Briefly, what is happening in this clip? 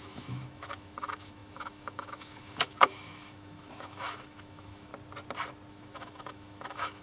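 Pencil scratching across paper in many short, irregular strokes as a freehand sketch is drawn.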